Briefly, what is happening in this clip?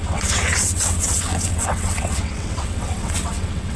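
Close-up eating sounds of a man eating chicken curry and rice by hand: chewing and mouth clicks over a steady low hum.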